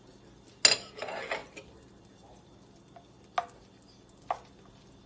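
Wooden spatula knocking and scraping against a frying pan as it pushes melting butter around: a sharp knock about a second in, a short scrape after it, then two lighter taps later on.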